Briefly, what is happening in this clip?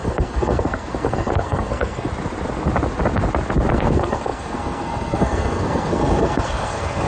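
Vehicle on the move: a low, steady road and engine rumble with wind buffeting the microphone, broken by a few sharp knocks and bumps.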